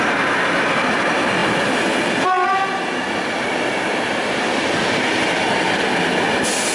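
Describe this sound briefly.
A PKP Intercity locomotive-hauled passenger train rolls past close by, its wheels and coaches making a loud, steady rush on the rails.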